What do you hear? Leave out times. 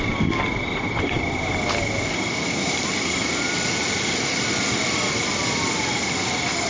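Paper takeout bag rustling and foil wrappers crinkling as food is dug out.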